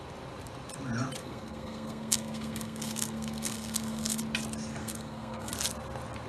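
A kitten batting at a toy dangling on a cord, its paws and claws making scattered faint taps and light scratches on a wooden shelf. A low steady hum runs through the middle.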